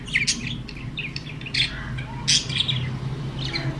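Caged pet budgerigars chirping and chattering in many short, quick, high calls.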